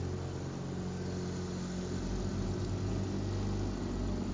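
Boat's outboard motor running steadily with a low hum.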